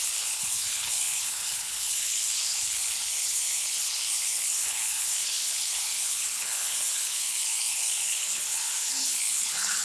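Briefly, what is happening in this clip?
Overhead-drive sheep shearing handpiece running steadily as it clips through the fleece, a continuous high buzzing hiss. Short animal calls sound over it again and again.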